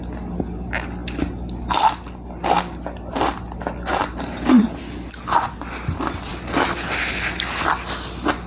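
Close-miked chewing and biting of stir-fried green beans and chicken gizzard: irregular short mouth sounds and crunches, starting about one and a half seconds in, over a faint steady electrical hum.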